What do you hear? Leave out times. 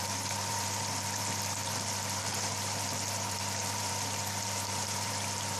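Pan of lamb curry simmering on a gas hob, bubbling steadily over a constant low hum.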